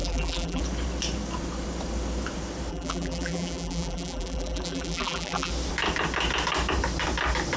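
Carbonated water pouring from a plastic bottle into a glass mug over passion fruit. About five seconds in it gives way to a spoon stirring, a quick run of clinks against the glass.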